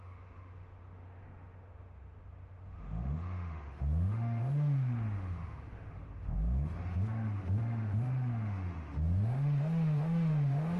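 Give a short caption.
Mitsubishi Galant's 16-valve four-cylinder engine idling.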